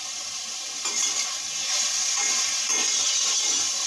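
Tomato and spice masala sizzling in a stainless steel pot. It is being stirred, and from about a second in there are a few sharp scrapes and knocks of the utensil against the pot, the loudest near the end.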